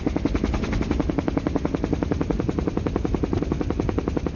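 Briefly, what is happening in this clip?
Helicopter noise from inside the cabin.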